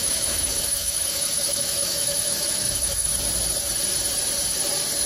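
Steady rushing hiss of air from artificial-respiration equipment in an intensive care room, with a faint high steady tone over it.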